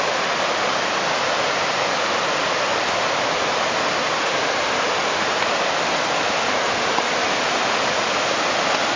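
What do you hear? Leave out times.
Steady, loud rush of a fast-flowing river with waterfalls, white water churning over rocks.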